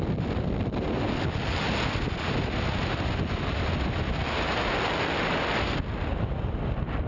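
Wind rushing over a GoPro camera's microphone in paraglider flight: loud, steady buffeting noise, with a stronger hiss from about a second in that eases about two-thirds of the way through.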